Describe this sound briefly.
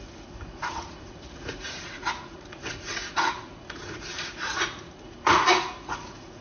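Kitchen utensils and cookware being handled: scattered light knocks and scrapes.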